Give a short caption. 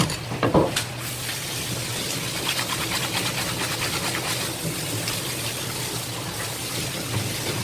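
Tap water running steadily from a spray faucet and splashing onto fish on a plastic cutting board, with a low hum underneath and a scattering of short knocks from the knife and fish being handled on the board.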